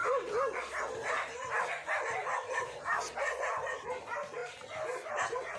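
A pit bull-type dog on a chain leash whining and yipping in a run of short, wavering high calls as it strains ahead.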